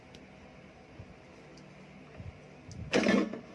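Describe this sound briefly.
Monda air fryer's basket drawer being handled and pulled out of its housing: plastic clunks and scraping.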